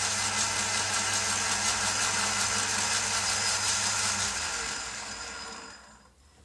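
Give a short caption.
Old metal lathe running steadily with a boring bar in the workpiece, boring out a bearing seat.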